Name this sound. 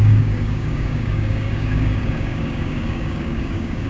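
truck engine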